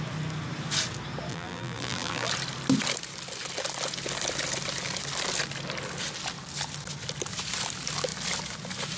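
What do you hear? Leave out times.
Hands crumbling and squeezing gritty sand-cement chunks in a basin of foamy water: steady sloshing, dripping and splashing with fine crackling grit.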